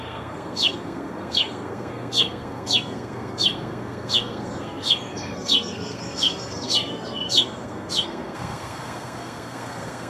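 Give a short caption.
Small songbirds chirping outdoors: faint scattered chirps.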